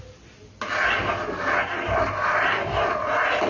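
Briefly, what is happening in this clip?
A metal spoon scraping around a metal pot of milk as it is stirred, in uneven strokes, to keep the heating milk from boiling over.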